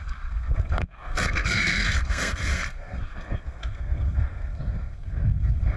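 Wind buffeting and handling rumble on an action camera's microphone as the wearer moves. About half a second in comes one sharp crack, followed by about a second and a half of harsh, rattling hiss.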